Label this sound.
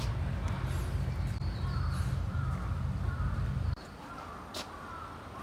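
bird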